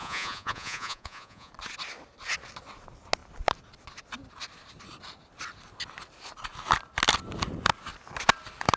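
Handling noise from a small action camera: fingers rubbing, tapping and scraping right against the camera's housing, giving scattered sharp clicks and scratchy rubs, with a longer, louder rub about six and a half seconds in.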